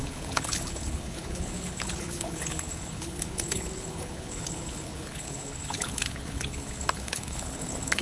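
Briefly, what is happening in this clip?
Water trickling and bubbling in a small pond, with many small clicks and pops as bubbles rise and break at the surface.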